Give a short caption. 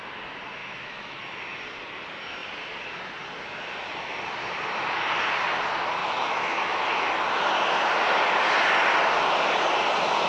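Boeing 737-700's CFM56 jet engines running at taxi power as the airliner taxis close by.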